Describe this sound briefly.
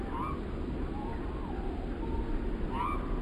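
Wind blowing through trees, a steady low rumble.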